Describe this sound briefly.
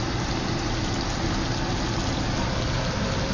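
Hot oil in a deep fryer sizzling and bubbling as twisted kkwabaegi doughnuts fry, over a steady low rumble.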